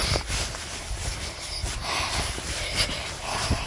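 Footsteps brushing through tall grass: irregular soft swishes and taps.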